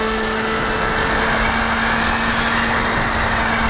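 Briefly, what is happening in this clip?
Onboard sound of a radio-controlled model aircraft's motor and propeller.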